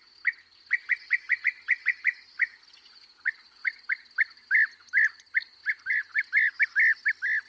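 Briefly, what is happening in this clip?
European bee-eaters calling.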